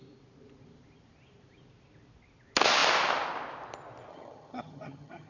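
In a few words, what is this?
pistol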